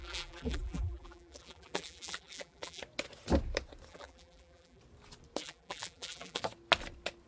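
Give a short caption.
Deck of oracle cards being shuffled by hand: a run of irregular rustles and soft clicks of card stock.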